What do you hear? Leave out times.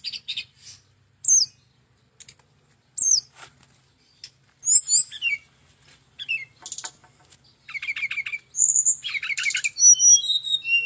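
Brown-chested jungle flycatcher singing in a cage: sharp high chirps and short rapid trills in broken phrases, with short clicks between them.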